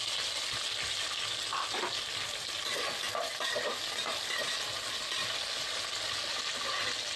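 Freshly added chopped onions sizzling in hot oil in a metal pressure cooker pot. A spatula knocks and scrapes against the pot as they are stirred, mostly in the middle.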